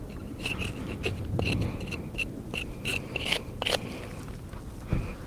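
Hoof pick scraping the sole of a pony's lifted front hoof: a quick run of short, faint scrapes, then a single soft thump near the end.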